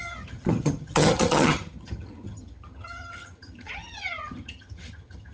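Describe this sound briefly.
Domestic cats meowing.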